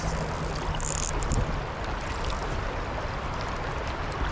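Creek water flowing steadily, with one short thump about one and a half seconds in.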